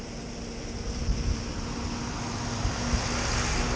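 Motor cruiser's engine running steadily as the boat approaches, growing louder, with a few low thumps of wind on the microphone.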